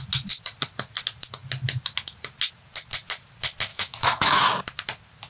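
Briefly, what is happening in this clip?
Lego bricks being snapped together by hand: quick runs of sharp plastic clicks, broken by short silent gaps.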